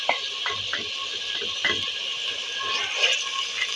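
A spoon tapping and scraping against a plate as ginger-garlic paste is knocked off into a clay pot, then a spatula starts stirring beef pieces in the pot, over a steady sizzle of oil. The clicks come irregularly, most of them in the first two seconds.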